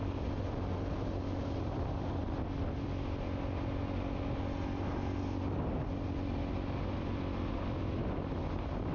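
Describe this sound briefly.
Motorcycle engine running at a steady cruising speed, one even drone that holds its pitch, with wind noise on the microphone.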